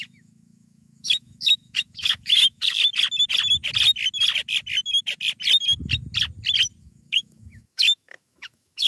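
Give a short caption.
Javan mynas calling: rapid, harsh chattering notes that come in two long busy runs with scattered single calls between them.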